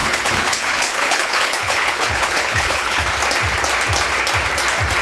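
Audience applauding, a dense patter of many hands. Low thuds come in about twice a second from about two seconds in.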